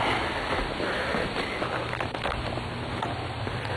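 Handling noise: a few faint clicks and knocks over a quiet background, the sharpest about two and a half seconds in and a smaller one less than a second later.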